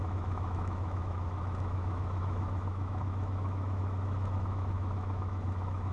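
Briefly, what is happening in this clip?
Cessna 152's four-cylinder Lycoming engine and propeller running at low power while taxiing, heard from inside the cabin as a steady low drone.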